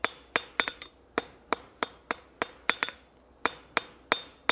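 Hand hammer striking a red-hot steel tong blank on an anvil in a quick, even series of blows, with a ringing note after each strike, hammering a twist out of the piece.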